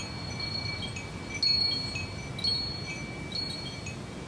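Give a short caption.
High, bell-like metal chimes ringing: two clear tones hold on.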